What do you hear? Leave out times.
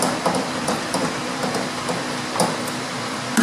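Socket ratchets clicking in quick runs as the hood's mounting nuts are loosened.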